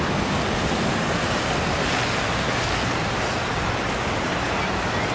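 Floodwater from a heavy downpour running across a flooded road, making a steady rushing noise.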